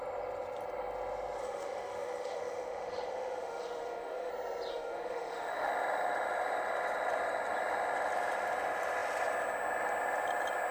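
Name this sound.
hydraulic pump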